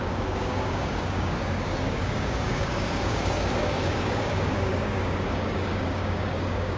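Mercedes-Benz coach's diesel engine running as the bus drives slowly past close by, a steady low hum over road noise that swells slightly as the rear of the bus passes about three and a half seconds in.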